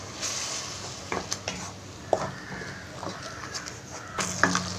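Wooden spatula stirring a thick tomato masala in a kadai, with soft scrapes and taps against the pan over a faint sizzle of the paste frying in oil.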